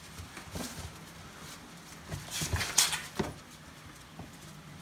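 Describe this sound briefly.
Sparring fighters' gloved strikes and footwork on a canvas-covered mat.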